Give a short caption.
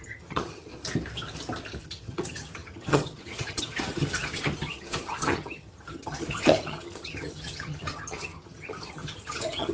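Ducklings splashing and paddling in shallow water in a plastic tub: irregular small splashes and sloshing throughout, with occasional short high peeps.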